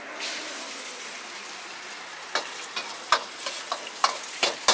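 Beaten eggs frying in hot oil in a carbon-steel wok: a steady sizzle that starts about half a second in. From the middle on, a metal ladle stirring the eggs strikes and scrapes the wok several times, the loudest clanks near the end.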